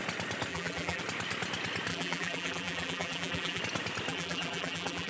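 Old 16 hp Pakistani-made CB diesel engine running steadily with a rapid, even beat while pumping. Water gushes and splashes from a 6-inch delivery pipe over it.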